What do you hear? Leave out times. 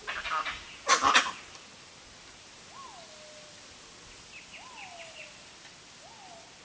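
Crackling rustles of bamboo leaves and stems as a dusky leaf monkey shifts and handles the branches around it.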